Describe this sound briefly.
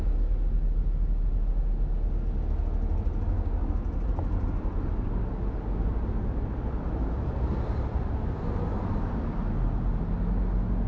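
City street traffic: vehicle engines running and passing.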